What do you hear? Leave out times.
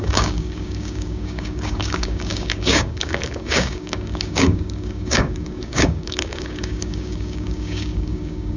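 Hands squeezing, folding and pulling apart a large mass of fluffy slime, giving irregular sticky crackles, pops and squelches.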